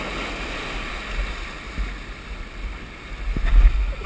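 Surf washing over and around shoreline rocks in a steady rush, with wind buffeting the microphone in low rumbling gusts, strongest about three and a half seconds in.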